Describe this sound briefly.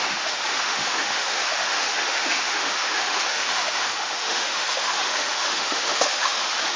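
Small rocky creek flowing at low water: a steady, even rush of water over stones.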